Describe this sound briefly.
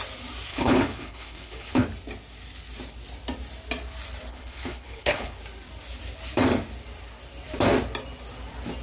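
A steel spoon stirring drumstick leaves and onions in a stainless steel kadai, with scraping and irregular clinks against the pan, about half a dozen of them loud, over a faint sizzle.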